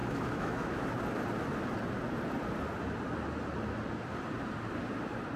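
Steady city street noise with a low rumble of passing vehicles.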